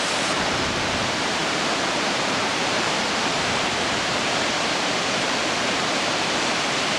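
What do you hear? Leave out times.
The Yellowstone River's waterfall and whitewater make a steady, loud rushing roar of falling and churning water.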